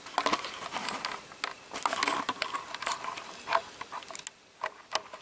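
Scattered light clicks and rustles of a small diecast model car being handled and turned in the fingers, with the sharpest click about one and a half seconds in.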